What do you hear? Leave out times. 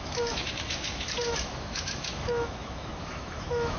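European fire-bellied toad (Bombina bombina) calling.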